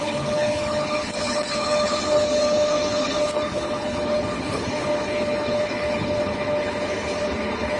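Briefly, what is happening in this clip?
Renfe Cercanías electric commuter train coming into a station.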